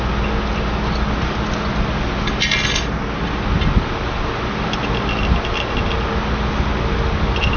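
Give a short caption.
Steel lug fasteners clinking and clicking as they are placed and threaded by hand onto a tractor wheel hub, in scattered light metallic clicks over a steady low hum.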